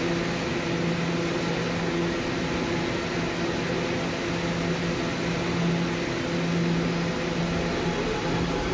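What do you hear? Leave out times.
Subway train pulling out of an elevated station, its motors humming steadily and its wheels rumbling on the track as it moves off.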